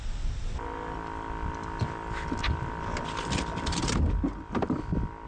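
A steady motor hum runs on while gear is handled on the boat, with a series of knocks and clatters, the loudest about four seconds in and near the end.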